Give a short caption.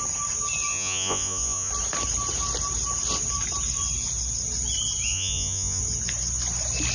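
Steady high-pitched insect chorus.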